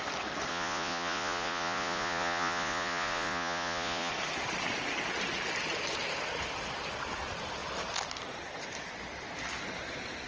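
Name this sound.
stream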